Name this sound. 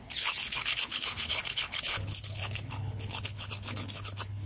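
sandpaper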